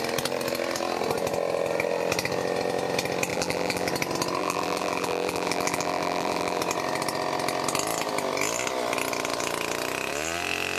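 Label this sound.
chainsaw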